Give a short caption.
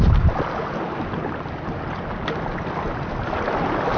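Sea water lapping and sloshing against shoreline rocks in a steady wash.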